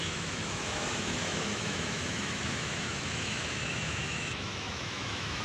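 Intercity coach bus's diesel engine running as the bus pulls past at close range: a steady low rumble under a broad rushing hiss.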